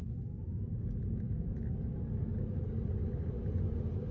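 Steady low road and tyre rumble inside a Tesla Model 3 under hard acceleration from a throttle launch. A faint electric-motor whine rises in pitch about a second in.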